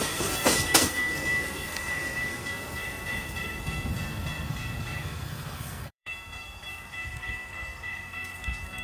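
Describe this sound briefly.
Metra bi-level stainless-steel commuter train rolling past the platform.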